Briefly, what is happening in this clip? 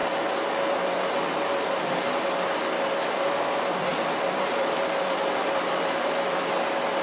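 Arc welding on a steel gate frame.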